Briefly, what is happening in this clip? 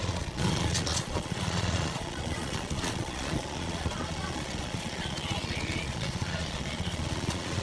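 A vehicle engine running with a steady low drone. It starts abruptly and loud, with scattered knocks and rattles over it.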